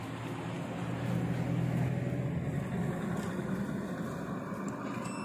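A motor vehicle's engine passing by: a low hum that grows louder for about two seconds, then slowly fades.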